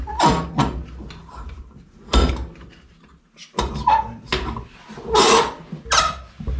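Irregular metallic clanks and knocks at a Leinen bench vise as a soldered metal test plate is clamped and the vise bar is worked. The loudest knock comes about two seconds in, and a cluster of knocks follows later on.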